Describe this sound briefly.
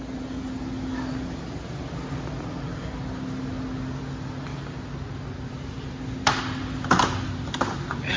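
Metal clatter of a roll-up storage-unit door's latch being locked, over a steady machine hum.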